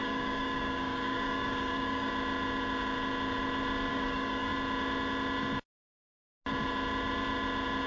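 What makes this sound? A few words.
drone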